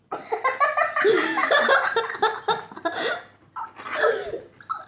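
Two children laughing hard, a long fit of laughter for the first few seconds and then shorter bursts of giggling.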